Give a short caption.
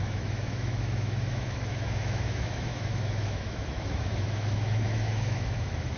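Sea waves washing over rocks.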